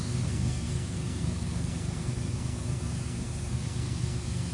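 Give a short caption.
Steady low hum of a running desktop computer, with a faint steady tone above it.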